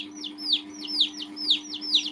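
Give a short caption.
Young chicks peeping.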